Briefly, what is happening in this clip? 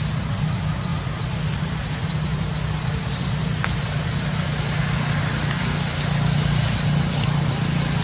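Steady outdoor background noise: a low hum under a high, even hiss, with a couple of faint clicks.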